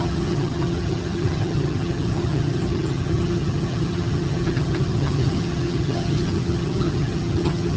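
Steady low rumble of a laboratory fume hood's ventilation running, with a few faint ticks.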